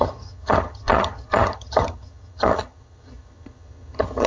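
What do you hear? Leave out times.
Garlic cloves being peeled by hand, the papery skins rustling.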